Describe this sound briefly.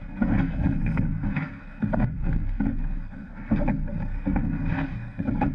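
A wooden-oared surf boat being rowed at sea, heard from a camera mounted on the boat: wind on the microphone and water rushing along the hull, broken by frequent knocks and splashes of the oars.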